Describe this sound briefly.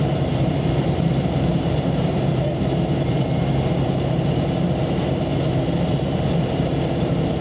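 Diesel engine of asphalt-paving machinery running at a steady speed, a constant even hum.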